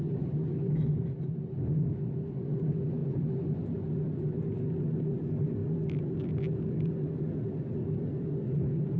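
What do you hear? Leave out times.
Steady cabin noise of a jet airliner in flight, heard from inside the cabin: an even rush of engines and airflow with a steady low hum.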